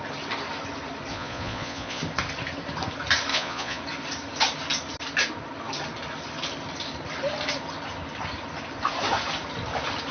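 Children wading and splashing in a shallow paddling pool: steady sloshing water with irregular sharp splashes every second or so.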